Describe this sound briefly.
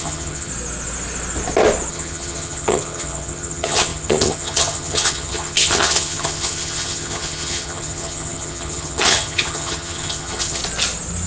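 Trading-card packs and cards being handled on a table: about a dozen scattered soft taps and clicks.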